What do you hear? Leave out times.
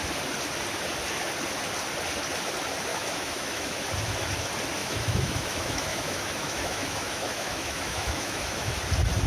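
Tropical rain falling steadily, an even hiss of drops.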